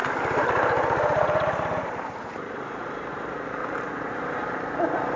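Single-cylinder trail motorcycle engine running at low revs as the bike rides past, with evenly spaced firing pulses that are loudest for about two seconds, then quieter as it moves off.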